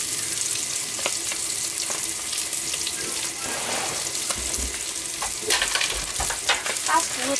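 Eggs and sausage sizzling in camp pans on a wood stove, a steady frying hiss, with a spatula clicking and scraping against the pan now and then.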